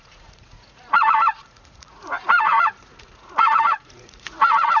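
A specklebelly (greater white-fronted) goose call, blown four times about a second apart. Each call is a quick rolling run of high notes, the same each time, used to bring the flock overhead in closer.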